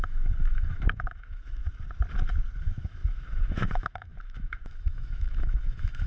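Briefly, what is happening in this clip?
Mountain bike descending a wet dirt trail fast: wind buffeting the camera's microphone with a heavy rumble of tyres over the ground, a steady whirr, and frequent sharp rattles and knocks from the bike jolting over bumps.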